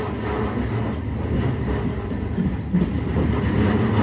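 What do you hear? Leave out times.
Electric commuter train heard from inside the passenger car while running: a steady low rumble of wheels on rail, with a few sharp clicks.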